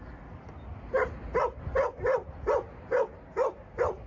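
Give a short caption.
Dog barking.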